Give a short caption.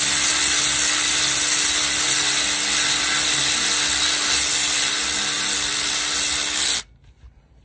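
Electric ratchet wrench spinning out brake caliper bolts.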